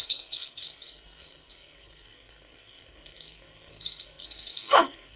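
Crickets chirping in a steady, regular pulse of about four high chirps a second. Near the end, a short, loud sound slides sharply down in pitch.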